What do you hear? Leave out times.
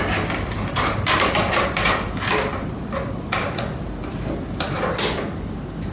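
Clicks and light knocks from handling a folding ruler and a power cable while measuring the cable.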